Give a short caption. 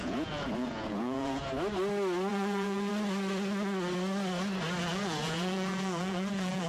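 Motocross bike engine heard from the rider's onboard camera, held at high revs on the throttle with its pitch dropping and rising again several times as the rider shuts off and picks the throttle back up, over a rough low rush.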